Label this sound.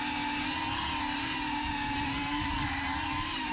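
drone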